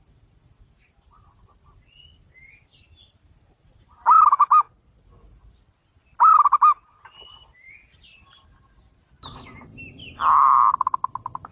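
Zebra dove (perkutut) cooing three times: two short calls of quick rolling notes about two seconds apart, then a longer, louder call near the end that trails off into a fast run of fading notes. Small birds chirp faintly in between.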